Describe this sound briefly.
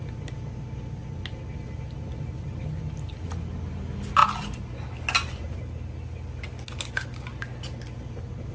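Ingredients dropped into a stainless steel food-chopper bowl: scattered knocks and clinks against the metal.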